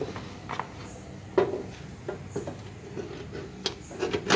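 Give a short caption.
A two-pin mains plug and its cord being handled and pushed into a socket: a few scattered clicks and knocks.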